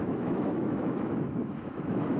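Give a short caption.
Boeing 777-300 jet engines on the landing roll just after touchdown.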